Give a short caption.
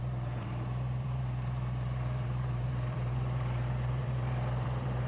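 MS65 tractor's diesel engine running steadily while pulling a rotary tiller, with a deep even hum.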